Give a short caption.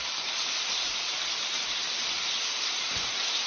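Ribeye steak topped with compound butter sizzling on a hot griddle: a steady, even frying hiss.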